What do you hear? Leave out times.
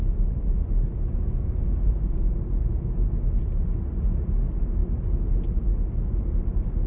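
A car driving along a road: a steady low rumble of engine and tyre noise, with a few brief hissy bursts along the way.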